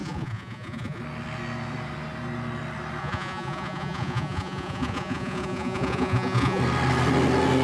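M113 armoured tracked vehicle's diesel engine running as it drives along the track, growing louder over the last couple of seconds as it approaches.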